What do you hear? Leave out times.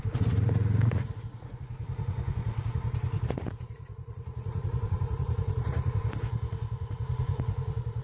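Polaris RZR XP1000's parallel-twin engine running at low revs as the UTV crawls over rock ledges.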